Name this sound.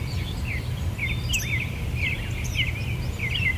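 birds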